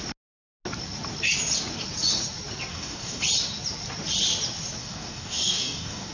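Six short, shrill, high-pitched animal calls spread over several seconds, the first sweeping upward, over a faint steady high tone and low rumble. The sound drops out completely for about half a second near the start.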